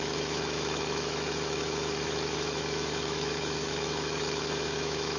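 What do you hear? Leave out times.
180 kVA John Deere diesel generator set running steadily at constant speed, a loud, even engine drone that holds the same pitch throughout.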